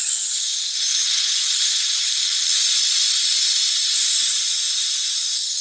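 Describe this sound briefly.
Gas hissing out of a tall Zaima brass butane lighter's filler valve held open by a pin tool: trapped air, with butane starting to come through, being bled from the large tank during refilling.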